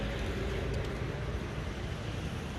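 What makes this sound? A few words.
traffic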